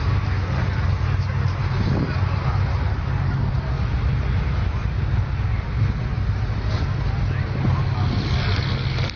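Wind buffeting the microphone as a steady low rumble, under the faint chatter of a crowd milling about. A short click just before the end.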